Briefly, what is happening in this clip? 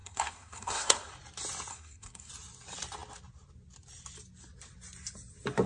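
Scissors snipping through paper in a string of short, uneven cuts as a paper vase cutout is trimmed and turned.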